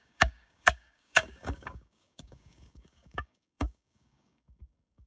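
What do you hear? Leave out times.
Large bushcraft knife chopping into an upright log.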